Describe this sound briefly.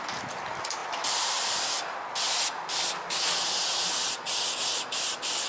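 Compressed air hissing from a blow-gun nozzle on a coiled air hose, let off in many short, irregular on-off bursts with a few longer blasts.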